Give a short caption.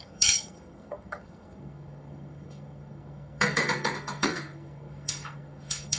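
Stainless steel pots, lids and utensils clinking and clanking on a gas stove as food is cooked.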